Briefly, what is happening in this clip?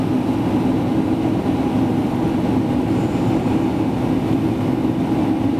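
Steady engine and airflow noise inside an airliner cabin as the plane descends to land: an even, loud rumble with no change.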